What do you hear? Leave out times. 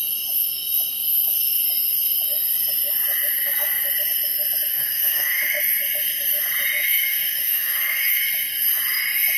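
Borneo rainforest chorus of insects and cicadas: several steady high-pitched drones, one of them a shrill hiss at the very top, and a steady trill that drops out briefly and returns.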